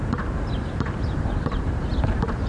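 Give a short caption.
Basketball bouncing and thudding on an outdoor hard court, with repeated short knocks through the stretch, over a steady low rumble.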